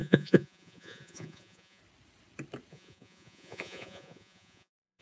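Plastic action figures being handled and set down on a wooden tabletop: a quick cluster of sharp knocks at the start, then scattered lighter taps and clicks as the figures are moved.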